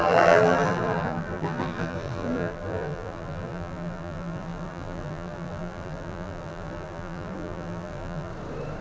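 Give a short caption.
East Lancs Omnidekka double-decker bus's diesel engine running with a steady low rumble.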